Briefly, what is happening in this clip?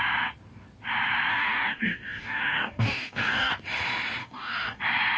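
Breathy whispering close to the microphone.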